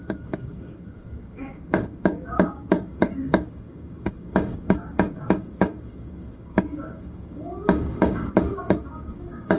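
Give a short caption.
A fingertip tapping on the clear plastic wall of a turtle tank.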